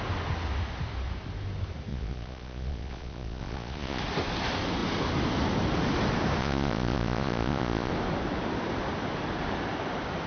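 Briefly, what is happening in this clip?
Sea surf: small waves breaking and washing up the sand, with wind rumbling on the microphone.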